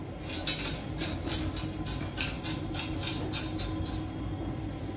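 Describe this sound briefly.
Long metal oven rods and peel clattering and scraping on the floor of a Sangak bread oven, which is a bed of hot pebbles.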